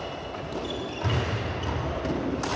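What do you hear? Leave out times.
Badminton doubles rally.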